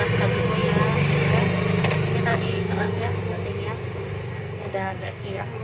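A motor vehicle engine running with a steady low hum, growing fainter over the last few seconds, with voices in the background.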